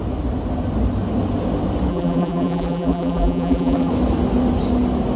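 Madrid Metro electric train running on the rails, a steady rumble that grows slightly louder, with a low steady hum coming in about three and a half seconds in.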